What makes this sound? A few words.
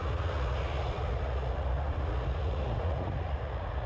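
aircraft engine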